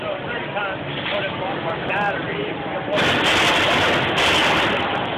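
A crowd of voices chattering. About three seconds in, a combat robot smashing into a Dell desktop computer makes a sudden loud, harsh noise lasting about a second, then a second, shorter burst.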